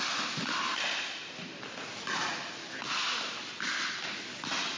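Pickleball rally: paddles hitting the hard plastic ball, a sharp pop about once a second, each trailed by a brief echo.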